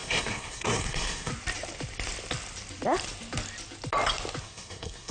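Chopped onion frying in a stainless steel pan, sizzling as a wooden spoon stirs it, with scattered clicks of the spoon against the pan.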